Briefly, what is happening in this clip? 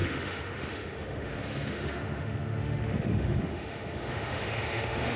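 Fiat G.46 trainer's Alfa Romeo 115 Ter four-cylinder piston engine and propeller droning overhead during aerobatics, the pitch bending up and down as the aircraft moves.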